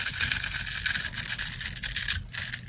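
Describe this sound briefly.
Knife slicing the grid-scored face off a bar of dry soap: a dense, nearly continuous crisp crunching and crackling as the small cubes break away.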